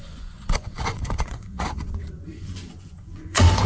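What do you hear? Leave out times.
A few light metal clicks.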